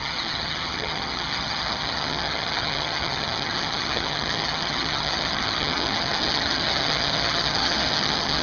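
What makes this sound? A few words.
waterfall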